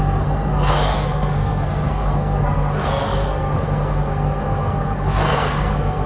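A man breathing out hard with each rep of dumbbell upright rows: three forceful exhales about two seconds apart, over a steady low hum.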